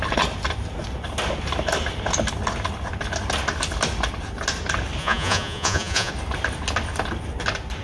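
Wheel bolts being threaded by hand into a car's wheel hub as the wheel is refitted: a run of light, irregular metallic clicks and ticks over a low steady hum.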